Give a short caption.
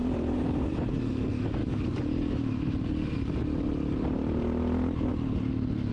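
Honda CRF250F's single-cylinder four-stroke engine running under way, heard from on the bike, with its pitch rising and falling a little as the throttle changes.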